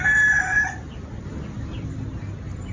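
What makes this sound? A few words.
rooster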